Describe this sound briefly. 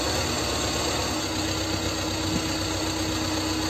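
T-40 tractor diesel engines running at idle.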